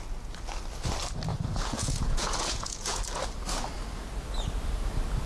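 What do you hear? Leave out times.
Footsteps crunching on loose gravel in an irregular series, over a low wind rumble on the microphone.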